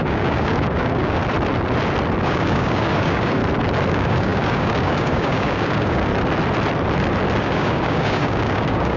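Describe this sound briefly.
Loud, steady wind buffeting the microphone.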